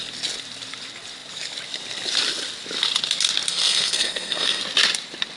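Rustling and crackling of dry leaves, twigs and undergrowth as someone pushes through brush on foot, with a dense run of crackles in the middle.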